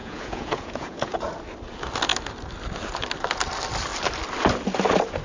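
Dry, frozen dead wood cracking and snapping as a standing dead sapling is worked loose and broken for firewood: a few small cracks, then one sharp loud crack about four and a half seconds in, followed by brief rustling of branches.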